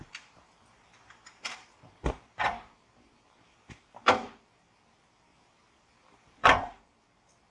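Irregular knocks and short scrapes of the sawmill's steel frame against its steel track as it is worked into place by hand, about eight in all at uneven intervals, the loudest near the end.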